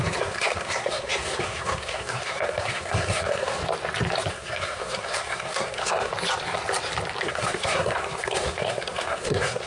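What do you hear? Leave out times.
Rhodesian Ridgeback puppies eating raw minced beef: a dense, continuous run of short smacking and chewing clicks from several pups at once.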